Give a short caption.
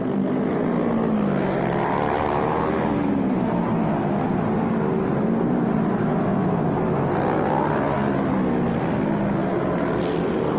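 Racing motorcycle engines, several at once, revving hard as they accelerate and change gear; their pitch climbs and drops again and again.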